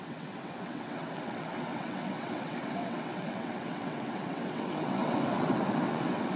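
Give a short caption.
Ocean surf washing up a sand beach.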